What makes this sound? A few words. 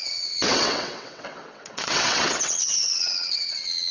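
fireworks cake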